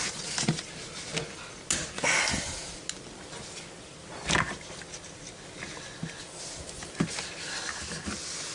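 Hard plastic clicks and knocks as a Samsung dishwasher's drain pump is twisted loose and pulled out of its sump housing: a sharp click about one and a half seconds in, a louder knock near the middle, then a few lighter ticks.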